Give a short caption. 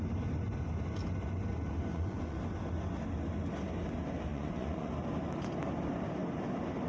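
Cabin noise inside a Boeing 737 taxiing before takeoff: the jet engines at low power and the wheels rolling give a steady low rumble with a hiss over it.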